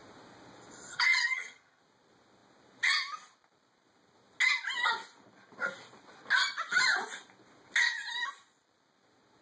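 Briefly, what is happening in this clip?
Chihuahua barking at a larger dog: high-pitched yappy barks in about ten short bouts, some single and some in quick runs, with brief pauses between.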